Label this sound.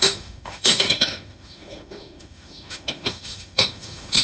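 hammer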